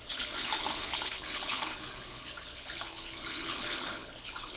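Water poured from a drinking glass into a slow cooker crock, splashing and trickling onto chopped vegetables and meat already sitting in water. The pour starts about a third of a second in and thins out near the end.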